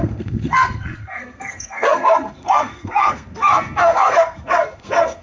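Dog barking over and over in play, short pitched barks and yips about two a second.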